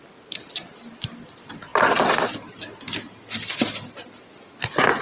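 A stack of trading cards being flipped through by hand: light ticks as card edges catch, and a few brief swishes of one card sliding off another, about one and a half, three and a half and four and a half seconds in.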